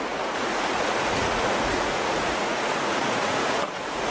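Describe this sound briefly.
Fast-flowing river water rushing steadily, with four sharp clicks scattered through it.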